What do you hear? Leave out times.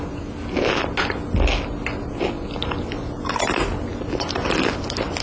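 A person chewing a crunchy tortilla chip.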